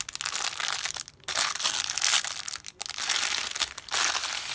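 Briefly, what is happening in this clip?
Thin clear plastic bags crinkling as fingers squeeze and turn the small toy figurines sealed inside them.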